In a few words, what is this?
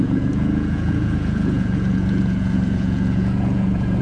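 ATV engine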